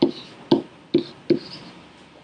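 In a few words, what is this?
stylus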